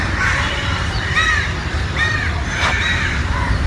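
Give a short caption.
Crows cawing, many short calls overlapping throughout, over a steady low rumble.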